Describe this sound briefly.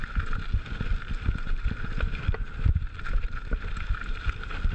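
Mountain bike riding over rough forest singletrack, heard through a chest-mounted GoPro: wind buffeting the microphone, with a constant rattle and knocking of the bike over the trail and a steady high-pitched whine.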